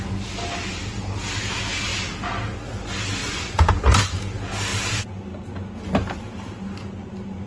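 Towels rustling as they are pushed into a front-loading washing machine drum, then the AEG Lavamat 76850's porthole door shut with two loud knocks close together about three and a half seconds in as it latches. A softer single click follows about two seconds later.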